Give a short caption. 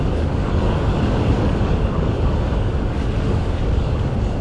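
Steady low rumble and hiss aboard a general cargo ship under way, with wind buffeting.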